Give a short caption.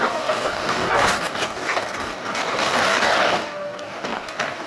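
Excavator running steadily while its bucket crushes and breaks up the wooden debris of a demolished house, with repeated cracks and splintering of boards.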